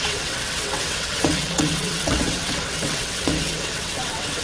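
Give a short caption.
Cubed meat sizzling in a nonstick wok while a spatula stirs and scrapes it, with scattered clicks and knocks of the spatula against the pan.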